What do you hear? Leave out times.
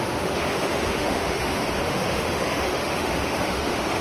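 River water flowing in a steady, even rush.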